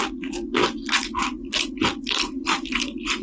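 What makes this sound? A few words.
chewing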